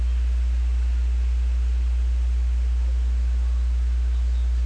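Steady low electrical hum, mains hum in the recording, with a faint hiss above it.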